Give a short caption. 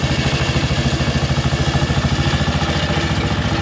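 Stationary single-cylinder diesel engine running steadily, driving a circular table saw that rips a sonokeling (Indian rosewood) plank; the blade's cutting noise sits over the engine and shifts as the board is pushed through.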